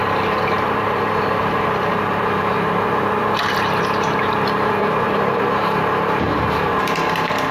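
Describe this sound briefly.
Water heating in a steel saucepan over a steady background hum.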